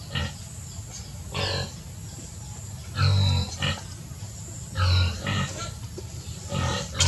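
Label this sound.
monkey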